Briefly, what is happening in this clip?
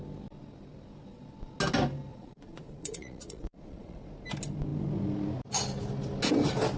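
Dishes and cutlery clinking and clattering in a few short bursts.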